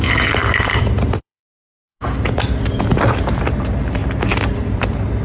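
Silicone spatula stirring fried cashews into thick curry gravy in a nonstick pan: soft scrapes and light taps over a low steady hum. The sound cuts out completely for under a second about one and a half seconds in.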